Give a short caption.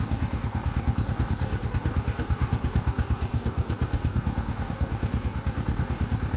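The single-cylinder diesel engine of a công nông farm tractor-truck running steadily while the vehicle drives, a fast, even beat of firing strokes that holds the same pace throughout.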